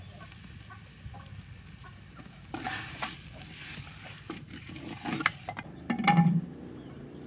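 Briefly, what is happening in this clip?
Chickens clucking over onions and green chillies sizzling and being stirred in a clay cooking pot.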